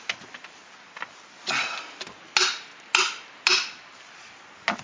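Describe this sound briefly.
Hand hammer blows.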